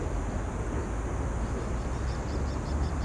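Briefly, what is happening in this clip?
Outdoor rural ambience.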